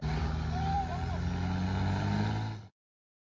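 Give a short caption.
A police siren falls steadily in pitch.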